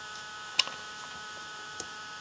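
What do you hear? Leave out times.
Steady electrical hum of a recording setup.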